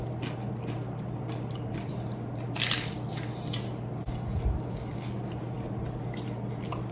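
Close-up crunchy chewing of a crisp fried corn-tortilla shrimp taco, many small crunches with a louder crackle about two and a half seconds in, over a steady low hum.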